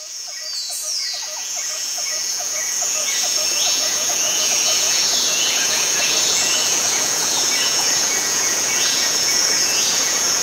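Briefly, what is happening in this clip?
Jungle-like ambience of insects and animal calls.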